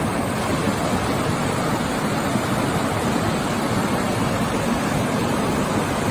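Creek water rushing over low rock ledges in small cascades: a steady, even rush.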